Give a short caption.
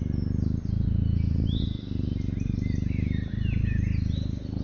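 Kitten purring steadily.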